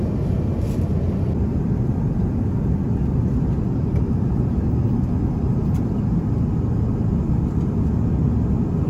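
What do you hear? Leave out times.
Airbus A350-900 cabin noise in flight: a steady, even low rumble and rush of airflow and engines heard from inside the passenger cabin.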